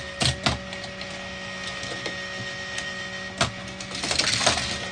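Small battery-powered toy motor of a Hot Wheels Volcano Escape playset whirring steadily as it drives the car lifters, with a few sharp clicks and clacks of die-cast cars and plastic track parts, the loudest near the end.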